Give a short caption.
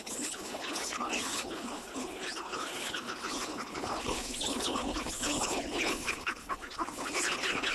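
Vervet monkeys calling during a troop fight: many short, sharp cries overlapping.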